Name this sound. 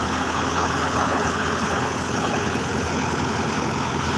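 motor grader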